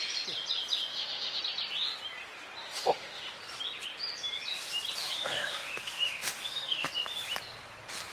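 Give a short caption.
Songbirds singing in woodland.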